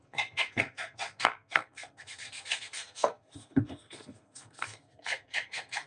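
Round foam ink blending tool rubbed over the edges of a sheet of patterned paper to ink them, a quick run of short brushing scrapes, about three to four a second.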